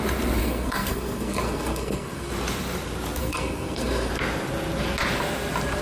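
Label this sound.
zip tie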